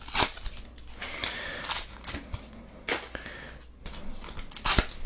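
Foil booster-pack wrapper crinkling and tearing as it is pulled open by hand, in several short rustling bursts.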